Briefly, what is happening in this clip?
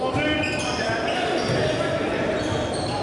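Basketball game in a large gym: a ball bouncing on the hardwood floor amid the talk of players and spectators, echoing in the hall.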